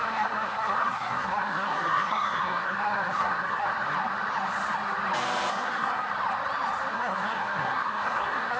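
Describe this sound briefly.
Several police sirens sounding at once, their pitches sweeping rapidly up and down over one another, from a column of police motorcycles and cars.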